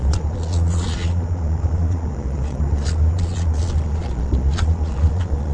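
Kitchen scissors cutting through a plastic vacuum-sealed bacon package: several short snips and crinkles of the plastic, with one longer cut about half a second in. A steady low rumble sits underneath.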